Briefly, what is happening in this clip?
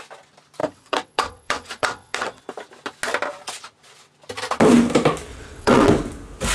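Plywood shipping crate being taken apart by hand.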